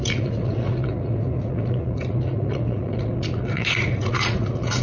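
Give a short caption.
Close-miked chewing and biting of a large burrito.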